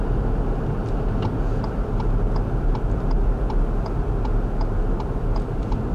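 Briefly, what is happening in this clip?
Car cabin noise picked up by a dashcam's microphone while driving: a steady engine and road rumble.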